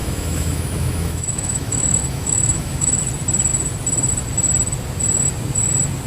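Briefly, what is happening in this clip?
Insect chirping high and thin.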